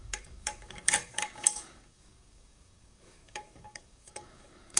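Irregular sharp metallic clicks from tools working on a motorcycle engine as the crankshaft is nudged a little at a time to line the flywheel's timing mark up for valve adjustment. There is a quick cluster of clicks in the first two seconds, then a few more later, the last one the loudest.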